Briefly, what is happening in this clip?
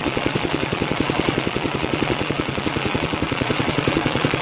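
Engine-driven mobile circular sawmill running steadily, its large circular blade ripping timber planks lengthwise over the engine's steady chugging.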